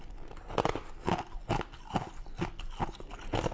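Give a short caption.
Close-miked biting and chewing of thin yellow ice discs.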